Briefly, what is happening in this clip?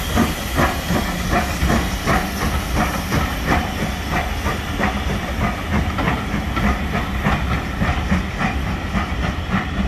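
Steam train passing: an LMS Fairburn 2-6-4 tank locomotive hauling coaches, with hissing steam and a quick regular beat.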